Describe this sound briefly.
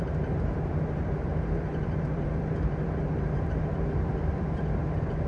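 ECW coach-bodied Leyland Olympian double-decker bus running steadily at motorway speed, heard from on board: a loud, even engine drone with road noise.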